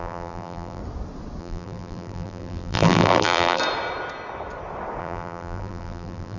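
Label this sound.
pistol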